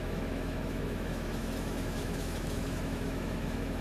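Steady low hum under a constant hiss, unchanging throughout.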